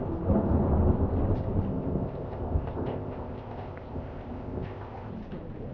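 A roll of thunder rumbling over steady rain, peaking about a second in and then fading. Raindrops tap on a window throughout.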